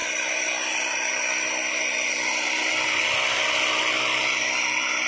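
Small motor-driven miniature flour mill running steadily, turned through a rod by a toy tractor and grinding wheat into flour: a continuous whirring grind with a faint motor hum beneath.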